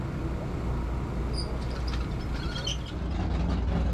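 Street stock race car's engine running with a low, steady rumble. It gets louder about three seconds in as the car pulls away across the dirt.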